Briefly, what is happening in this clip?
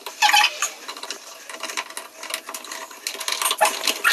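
Light clicks and scraping of a screwdriver and fingers working on the terminals and breakers of an open switchboard.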